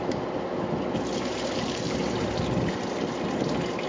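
Engine coolant pouring out of the disconnected lower radiator hose and splashing into a drain pan, the flow getting louder about a second in.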